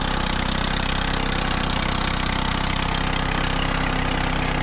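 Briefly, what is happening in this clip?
Allis-Chalmers HD5 bulldozer's two-cylinder, two-stroke Detroit Diesel 2-71 running steadily as the dozer works, with the distinctive Detroit two-stroke sound.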